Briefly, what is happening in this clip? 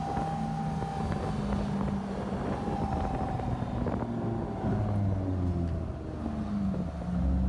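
Car engine running steadily while driving through city traffic, its pitch dipping and rising with throttle and gear changes.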